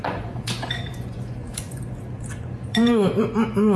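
Two light clinks of cutlery on dishes, then a woman's closed-mouth "mmm" of enjoyment while eating, hummed in four rising-and-falling pulses near the end.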